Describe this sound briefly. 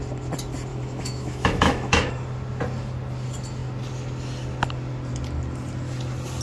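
Steady hum of an electric fan running, with a few light scratches and knocks over it.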